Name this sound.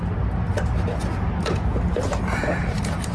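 hand handling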